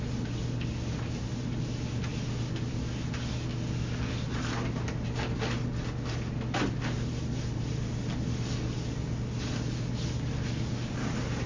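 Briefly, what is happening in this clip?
A whiteboard being wiped clean with an eraser, rubbing in repeated strokes across the board.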